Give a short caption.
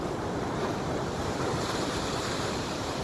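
Surf washing over a rocky shore, a steady rush of breaking waves that swells and eases, with wind buffeting the microphone.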